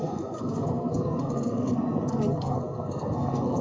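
Steady low rumbling background noise on the call line with a few faint clicks; no speech.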